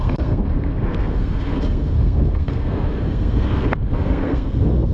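Wind buffeting the microphone over the rumble of a mountain bike rolling fast along a dirt trail, with a few sharp knocks and rattles from the bike.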